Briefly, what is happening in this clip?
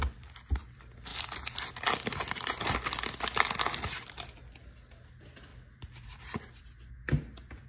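A 1987 Donruss wax pack torn open by hand.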